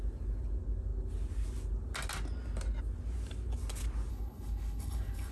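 Hard plastic PSA graded-card slabs being handled: light clicks and clacks as one slab is set down and another picked up, with a sharper clack about two seconds in and brief rustles.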